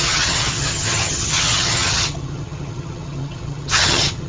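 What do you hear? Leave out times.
Aerosol oil sheen spray hissing from the can in four bursts.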